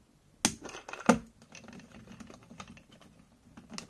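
Hard plastic clicks and handling rattles from a Hasbro Lightning Collection Omega Ranger figure and its Uniforce Cycle as the figure's hands are popped onto the handlebar pegs and the figure is settled on the seat. Two sharp clicks come about half a second apart near the start, then lighter taps and another click near the end.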